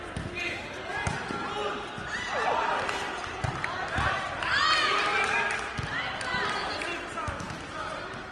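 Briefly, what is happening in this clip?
Volleyball rally.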